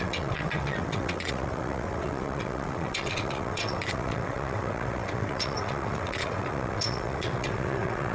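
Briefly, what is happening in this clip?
Boeing 747-400F freighter's jet engines running at low power as it taxis, a steady low rumble. Scattered sharp clicks and ticks sound through it.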